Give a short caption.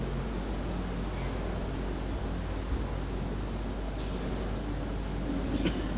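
Steady hiss with a low hum: room tone.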